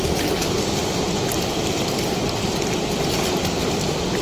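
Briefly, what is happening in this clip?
Steady rushing of water pouring through a river weir's floodgate, with scattered sharp clicks over it.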